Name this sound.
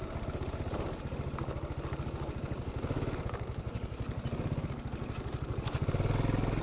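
motorcycle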